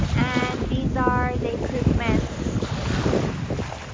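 Wind buffeting the microphone at the waterside, a steady low rumble that eases off near the end.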